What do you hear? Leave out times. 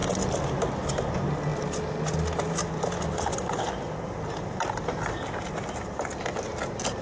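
White doves, an adult and its squab, preening and shifting in a straw nest inside a wire cage: scattered light clicks, taps and feather rustles.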